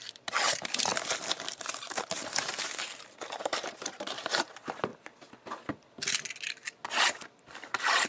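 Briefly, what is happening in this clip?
Plastic shrink-wrap being torn and crinkled off a sealed cardboard box of trading cards, with the box sliding and scraping in the hands. Crackling comes in bursts, with brief pauses in between.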